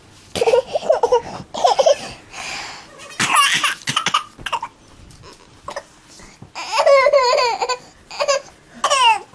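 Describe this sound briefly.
A baby's high-pitched babbling and squeals come in about half a dozen short bursts of gliding pitch, with quiet gaps between.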